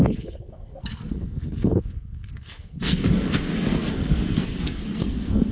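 Footsteps crunching in snow, with wind noise on the microphone growing denser from about halfway.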